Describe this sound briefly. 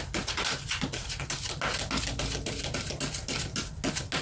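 A deck of tarot cards being shuffled by hand.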